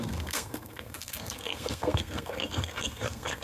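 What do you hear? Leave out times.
Close-miked crunching and chewing of crispy, sauce-coated fried chicken: a dense, continuous run of crackly bites.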